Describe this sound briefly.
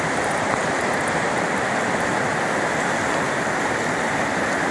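River rapids.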